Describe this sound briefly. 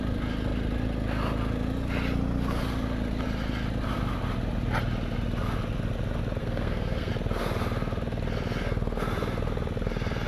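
BMW R 1250 GS Adventure's boxer-twin engine running as the bike rides a gravel track.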